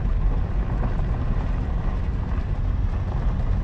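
Steady low rumble of a car driving slowly over a sandy dirt track, pacing a cantering horse.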